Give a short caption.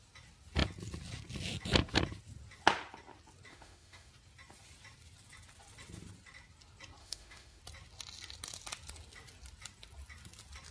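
Handling noise from a cut-open immersion heater tube worked between the fingers: small clicks and scrapes.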